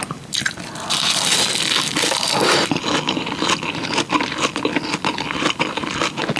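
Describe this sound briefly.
Close-miked eating sounds of a person chewing kimchi stew and rice: wet chewing with soft crunches and mouth clicks.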